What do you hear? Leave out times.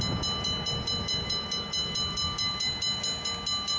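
Railroad crossing signal bell ringing in fast, even strokes while the crossing is active.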